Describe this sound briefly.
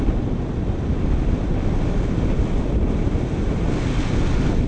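Wind rushing over the microphone in paraglider flight.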